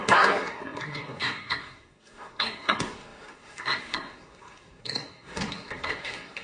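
Boxing gloves thudding into a hanging heavy punch bag, a run of irregular punches and short combinations with brief gaps between them.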